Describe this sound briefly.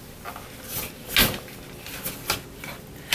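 Handling noise from a flexible-legged gorillapod-style tripod as a camera is fitted onto it: scattered sharp plastic clicks and knocks at irregular intervals.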